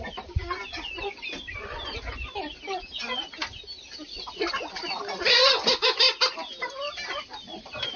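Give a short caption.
A small flock of Indonesian native chickens (ayam kampung) clucking and cheeping.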